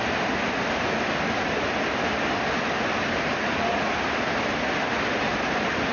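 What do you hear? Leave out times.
Heavy rain falling, a loud steady hiss with no let-up.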